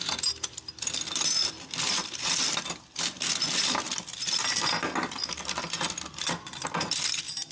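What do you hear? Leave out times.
A heap of steel concealed cup hinges for wardrobe doors being rummaged through and handled, clinking and clattering against each other and the wooden tabletop in irregular runs with short pauses.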